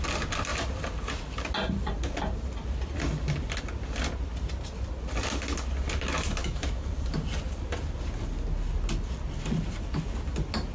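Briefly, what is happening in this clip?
Piston rings being handled and fitted onto an engine piston: a run of light metallic clicks and ticks in small clusters.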